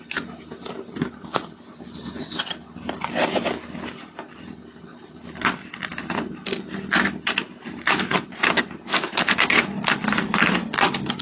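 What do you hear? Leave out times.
Die-cut 3D puzzle sheets being handled and their pieces pressed out.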